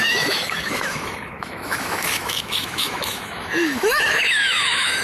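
High-pitched, honking laughter and shrieks at close range, breaking out sharply at the start and swelling again near the end, with some splashing of water in between.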